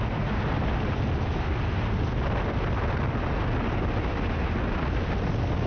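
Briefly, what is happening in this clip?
Wind rushing hard over the microphone of a motorcycle riding at highway speed: a steady, loud rumble, with the bike's engine faintly audible underneath.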